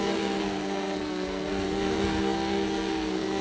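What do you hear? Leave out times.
Racing quadcopter's brushless motors and propellers whining, heard from the drone's onboard camera.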